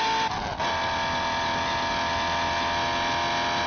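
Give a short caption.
2006 Corvette C6 Z06's 7.0-litre LS7 V8, with an aftermarket cam, ported heads, headers and ZR1 mufflers, heard from inside the cabin as the car accelerates.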